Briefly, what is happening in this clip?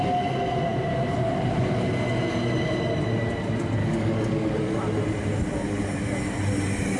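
Southeastern Class 375 Electrostar electric multiple unit running past along the platform, with steady wheel and rail noise.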